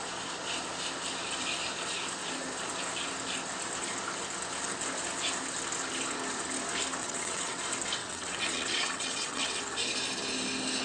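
Distek VIP 4400 dissolution vessel washer spraying water from its wash nozzle inside a glass dissolution vessel, a steady hiss and splash over a steady pump hum.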